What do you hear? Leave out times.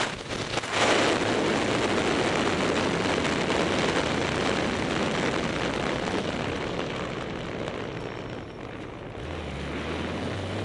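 BMW K-series motorcycle riding at speed: wind rushing over the microphone with the engine running beneath.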